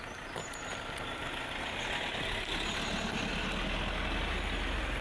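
A motor vehicle's engine running, a steady low hum that grows louder from about halfway in. There is a single short click near the start.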